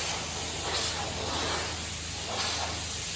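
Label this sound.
air lance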